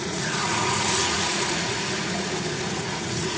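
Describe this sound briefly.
Batter-coated potato cubes sizzling as they deep-fry in a pan of hot oil.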